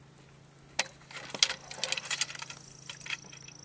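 Telescope truss poles and their fittings clinking and rattling as they are seated into the bottom connections of a Dobsonian's mirror box, starting with a sharp click about a second in and followed by a run of irregular metallic clinks.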